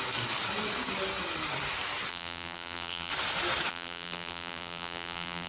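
Battered brinjal slices (baingani) deep-frying in hot oil in an iron kadhai: a steady sizzle with scattered small pops and crackles, a little louder from about halfway, as fresh pieces go into the oil.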